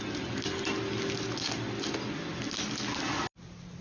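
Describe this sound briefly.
Thick slime squeezed and poked by fingers, making irregular small crackling pops and squelches.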